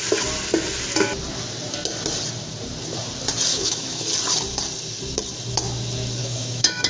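Chopped tomato, onion and garlic sizzling in hot oil in a pot while a spoon stirs and scrapes them against the pan bottom, with a sharp knock of the spoon on the pot about seven seconds in.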